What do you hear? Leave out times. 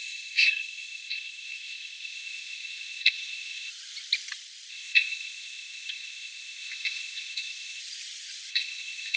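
Kentish plovers calling.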